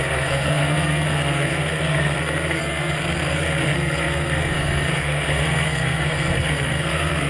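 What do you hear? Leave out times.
Tricopter's electric motors and propellers whirring steadily, heard close up from the camera mounted on the aircraft as it flies.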